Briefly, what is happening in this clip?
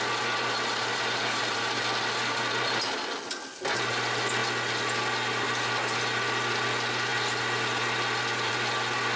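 Atlas/Craftsman 12-inch lathe running in back gears while cutting a thread: a steady mechanical gear whine over a low hum.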